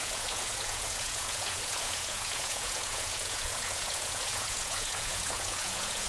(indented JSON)
{
  "title": "Rd To Fontana Amoroza, Neo Chorio, Cyprus - Aphrodites Bath",
  "date": "2019-01-18 16:16:00",
  "description": "What better way to relax after the walk around Aphrodite's Trail with extraordinary views, giant and 500 year old trees and the panorama from Mutti tis Sotiras? A short, immersive (not literally, sadly) moment of listening to the polyphony of watery sounds in the natural fissure and cave that is the bath place of Aphrodite. An extraordinary complex sound scene with drips and flows, close by and resonating along with a distant but very definite conversation between two birds (pigeons?) maybe the souls of Aphrodite and Adonis? I used a pair of Roland binaural mics on either side of the branch of a tree that looked directly into the bathing place to an Olympus (how appropriate) LS5",
  "latitude": "35.06",
  "longitude": "32.34",
  "altitude": "52",
  "timezone": "Asia/Nicosia"
}